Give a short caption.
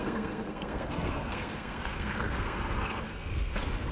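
Mountain bike descending a dirt trail at speed: wind rumbling on the camera microphone over tyre roar on dirt, with frequent knocks and rattles from the bike over bumps.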